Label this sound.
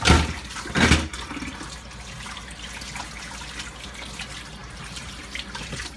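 water tap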